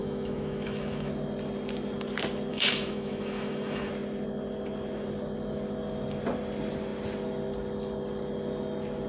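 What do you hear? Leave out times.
Latex gloves being rubbed and stretched on the hands, with scattered sharp snaps of the rubber.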